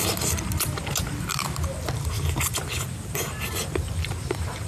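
Eating sounds: a metal spoon and bamboo chopsticks clicking and scraping, along with chewing. The clicks are sharp and irregular, the loudest about a second and two and a half seconds in, over a steady low hum.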